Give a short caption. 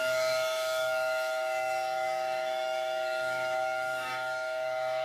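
Federal Signal Thunderbolt 1003 rotating outdoor warning siren sounding at full speed, holding a steady pitch as its horn turns.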